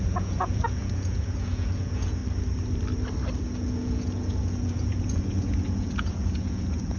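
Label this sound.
chicken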